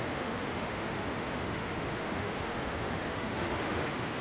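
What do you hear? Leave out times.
Steady rushing wind noise from the airstream at about 170 mph striking a camera mounted outside, under the wing of a Cessna 205 in flight.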